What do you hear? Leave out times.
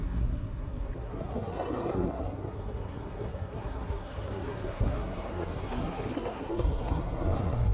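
Wind gusting over the microphone with water washing at the shore.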